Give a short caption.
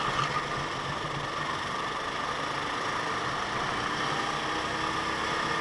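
Go-kart engines running steadily, their pitch rising and falling as they rev.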